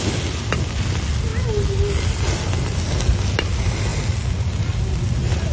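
Beef mishkaki skewers sizzling steadily on a charcoal grill, basted with leftover oil and marinade. Two sharp clicks, about half a second in and again about three and a half seconds in.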